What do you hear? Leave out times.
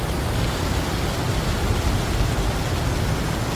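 Fountain jets arcing into a shallow river channel, splashing steadily over the river's rushing water.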